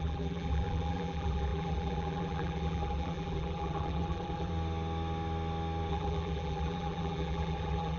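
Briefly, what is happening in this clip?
Cessna 172SP's four-cylinder Lycoming IO-360 engine and propeller at full takeoff power, heard from inside the cabin as a steady drone through the takeoff roll and climb.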